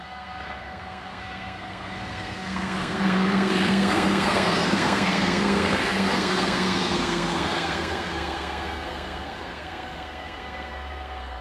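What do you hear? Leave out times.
Level-crossing warning bells ringing steadily while the barriers are down.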